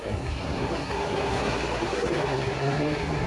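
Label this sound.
engine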